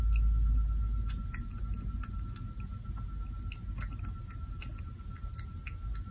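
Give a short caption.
Tabby kitten suckling milk from a feeding bottle: faint, irregular wet clicks and smacks of its mouth working the teat.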